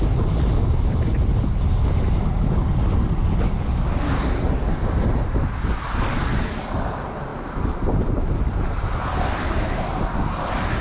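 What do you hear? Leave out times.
Steady wind rush and road noise from a moving car.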